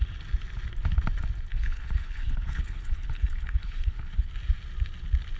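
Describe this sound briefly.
Rigid 1990 Peugeot Hurricane mountain bike ridden fast down a dirt trail: knobby Michelin Wild Gripper tyres rumbling and crunching over the dirt, wind buffeting the microphone, and sharp knocks and rattles from the unsuspended bike over bumps, several times.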